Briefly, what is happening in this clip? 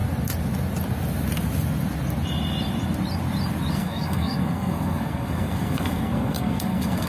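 Steady low outdoor rumble.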